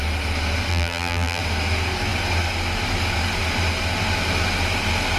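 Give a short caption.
Engine and pusher propeller of a weight-shift microlight trike droning steadily in flight, heard from a camera on the wing rigging.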